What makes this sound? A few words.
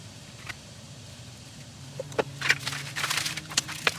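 lab handling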